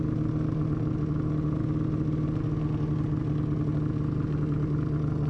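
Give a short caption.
Arctic Cat Crossfire 1000 snowmobile's two-stroke twin idling steadily through a loud GGB aftermarket exhaust can.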